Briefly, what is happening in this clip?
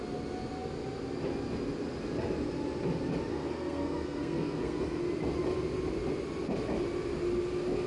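Meitetsu 6000 series (first batch) electric train accelerating.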